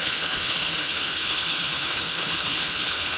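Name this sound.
faucet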